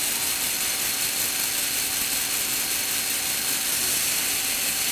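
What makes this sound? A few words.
gearbox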